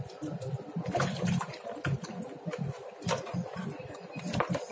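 Water sloshing and splashing in a plastic basin as hands rub and turn lemons in it, with irregular small splashes.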